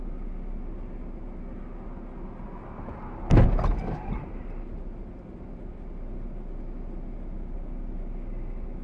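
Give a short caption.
Dashcam recording of a car on the road.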